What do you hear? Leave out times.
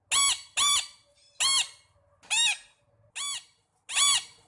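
A parrot squawking over and over.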